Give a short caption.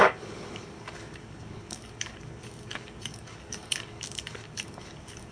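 Silver pocket watch of about 1890 with a Crettiez movement being handled.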